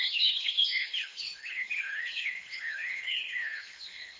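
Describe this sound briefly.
Several birds chirping and singing, in bunches of quick calls with short quieter spells between.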